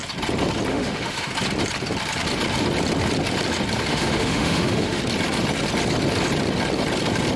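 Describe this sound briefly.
Wind blowing across the microphone.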